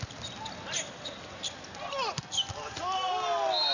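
Indoor volleyball rally: a few sharp ball hits and shoes squeaking in short gliding squeals on the court floor, mostly in the second half, over steady arena crowd noise.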